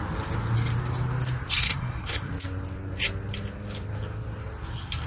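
Light, irregular metallic clicks and rattles from a spark plug socket and extension as a spark plug is spun out of the cylinder head by hand.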